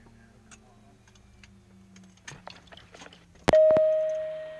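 Gulfstream G-IV cockpit during shutdown: a low hum slowly drops in pitch as equipment winds down, and the overhead-panel switches click faintly. Near the end comes a sharp click and then a loud single chime-like tone that fades away over about a second.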